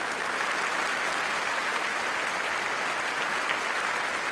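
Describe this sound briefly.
The final chord of choir and orchestra dies away in the hall's reverberation.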